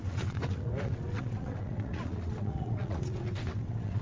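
Indistinct voices of people talking over a steady low rumble, with scattered short clicks and knocks.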